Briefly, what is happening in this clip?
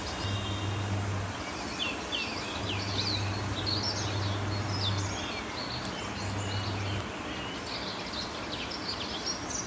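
Many small birds chirping.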